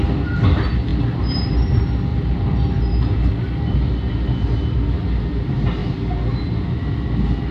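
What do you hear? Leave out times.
Long Island Rail Road commuter train heard from inside a passenger car as it rolls along: a steady low rumble with brief high-pitched wheel squeals and a few sharp clunks as the wheels cross rail joints and switches.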